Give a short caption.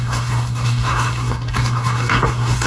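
Light rustling and small clicks of craft supplies (floss, fabric and packaging) being handled.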